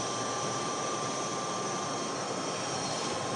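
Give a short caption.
Electric motorcycle's motor and rear wheel whining as the wheel spins freely under throttle.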